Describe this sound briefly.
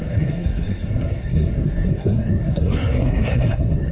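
Wind rumbling on the microphone over an Axial Wraith RC rock crawler's 27-turn brushed electric motor, whose thin whine comes and goes as it is throttled up the rocks.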